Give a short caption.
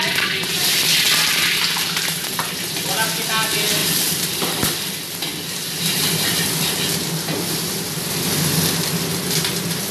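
Egg fried rice sizzling in a hot wok while a metal ladle stirs it, scraping and clanking against the pan in many short strikes. A steady low hum runs underneath.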